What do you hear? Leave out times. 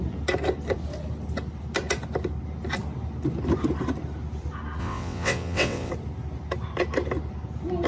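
Irregular sharp clicks and taps of small metal bolts, knobs and a wrench against an orange plastic horn speaker's housing and bracket as it is reassembled by hand, with a faint steady low hum underneath.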